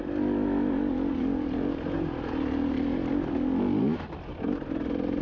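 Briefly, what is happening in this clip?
300 cc two-stroke enduro motorcycle engine being ridden hard, revs rising and falling with the throttle, with a few brief drops where the throttle is shut.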